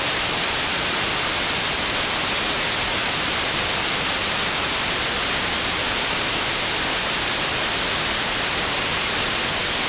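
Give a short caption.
Loud, steady hiss of static, like white noise.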